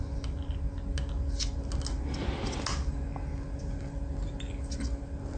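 Scattered small clicks and ticks from hands handling a fly-tying thread bobbin and a jig while thread is wrapped, with one sharper click about two and a half seconds in, over a faint steady low hum.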